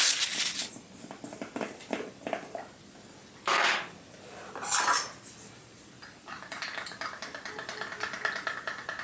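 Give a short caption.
Hands and a damp cloth rubbing over a tensioned screen-printing mesh: a run of short strokes.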